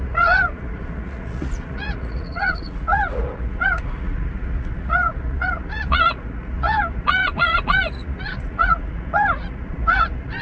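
Snow geese calling: a run of short, high, yelping honks, one every half second or so, coming thicker and overlapping about seven seconds in and again near the end.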